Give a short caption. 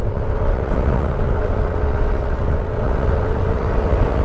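Wind buffeting the microphone over the steady drone of a Yamaha Nmax 155 single-cylinder scooter riding at road speed.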